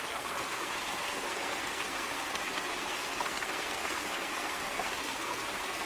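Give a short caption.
Small mountain stream splashing and trickling over rocks in small cascades, a steady, unbroken sound of running water.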